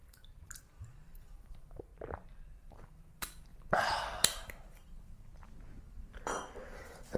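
A man gulping water from a glass bottle, with quiet swallows, then a loud breathy exhale about three and a half seconds in and another breath near the end.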